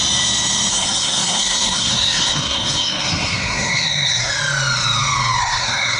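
Electric miter saw cutting 2-inch PVC pipe: the motor runs at full speed with a steady high whine, then is switched off about three seconds in and spins down with a long falling whine until the blade nearly stops.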